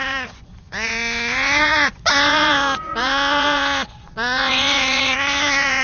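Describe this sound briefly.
Sea otter calling over and over.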